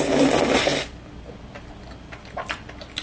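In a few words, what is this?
eating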